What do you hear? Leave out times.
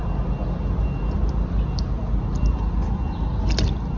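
Toothbrush scrubbing a chicken's feet in a shallow tub of water.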